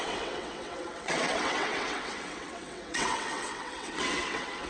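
Badminton rackets striking a shuttlecock during a rally: five sharp hits a second or two apart, each ringing on in a reverberant metal-walled hall. The second hit, about a second in, is the loudest.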